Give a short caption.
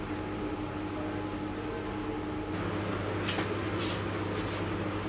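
Steady low mechanical hum of running kitchen appliances.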